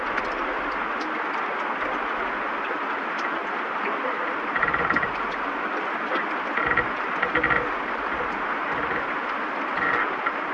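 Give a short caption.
Steady rain falling.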